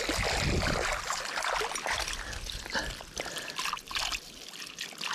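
Hooked trout splashing at the water's surface and water sloshing as the fish is played in and netted, with scattered short knocks and splashes.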